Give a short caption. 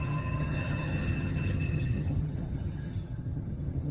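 Double-stack intermodal container well cars rolling past: a steady low rumble of steel wheels on rails.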